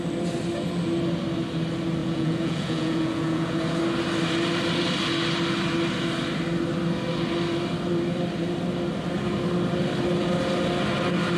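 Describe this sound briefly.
John Deere 4455's six-cylinder diesel working under load, driving a 3975 forage harvester chopping corn: a steady machine drone with a constant hum.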